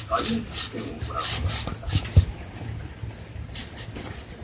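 A strip of paper rubbed back and forth over a wooden floor in quick scratchy strokes, about three a second, with a couple of soft knocks about halfway through.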